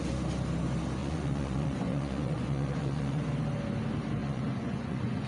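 Inside a LiAZ 5292.67 city bus on the move: its YaMZ-53624 compressed-natural-gas engine drones steadily under continuous road and tyre noise from the wet street.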